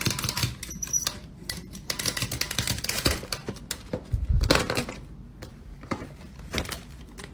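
Small green parrot scuffling with a plastic toy on a hard tabletop: rapid clicking, scraping and rattling in bursts, busiest in the first half. A brief high squeak comes about half a second in.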